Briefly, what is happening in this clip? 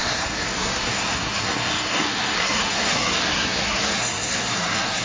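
A London Midland Class 153 and Class 170 diesel multiple unit working together, running through the station with their underfloor diesel engines droning steadily.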